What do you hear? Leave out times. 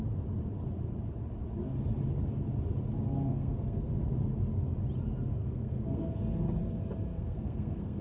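Hyundai Kona N's turbocharged 2.0-litre four-cylinder engine cruising at highway speed, heard inside the cabin as a steady low drone mixed with tyre and road noise on wet pavement.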